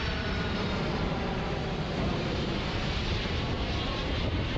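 Engines of a large four-engine military jet transport flying low overhead as it banks, a loud, steady rumble with thin whining tones that slowly shift in pitch.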